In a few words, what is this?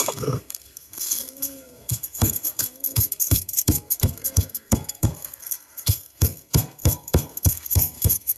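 grinding stone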